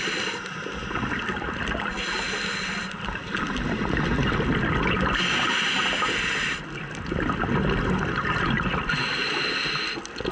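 Scuba diver breathing through a regulator underwater: a hissing inhale alternating with a rush of bubbling exhaled air, four breaths at about one every three seconds.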